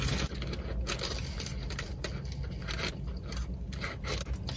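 Paper sandwich bag rustling and crinkling in the hands while a breakfast sandwich is held and bitten, with faint irregular crackles.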